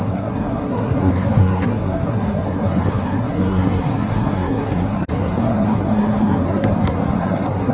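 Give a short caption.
Steady engine and road rumble heard from inside a moving coach.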